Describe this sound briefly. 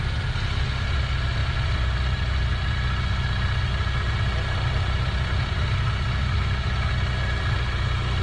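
Motorcycle engine running steadily at road speed, heard from the moving bike with wind rushing over the microphone.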